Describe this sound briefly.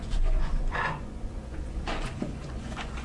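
Clattering and knocking of metal home-brewing gear being handled as the coiled wort chiller and its hoses are lifted off a stainless Grainfather kettle.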